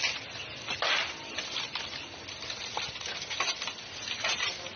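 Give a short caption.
Bamboo grass being cut by hand with a blade.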